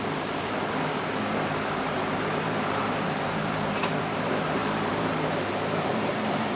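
Steady hum of a large electric fan running, with three short high hisses over it.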